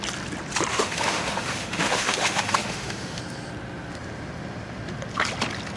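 Hooked skipjack herring splashing at the water's surface beside the boat as it is reeled in, in a run of splashes from about a half to two and a half seconds in and a short one again near the end.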